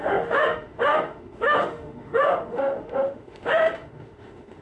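A dog barking repeatedly at an even pace, about seven barks, stopping about four seconds in.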